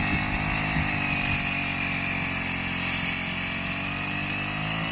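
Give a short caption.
Small engine running steadily, a buzzing drone whose pitch wavers slightly.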